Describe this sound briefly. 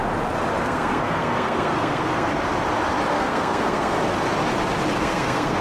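Road traffic noise.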